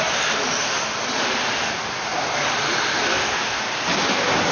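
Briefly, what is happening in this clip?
Radio-controlled cars running on an indoor dirt track: a loud, steady wash of noise with faint motor whines that rise and fall.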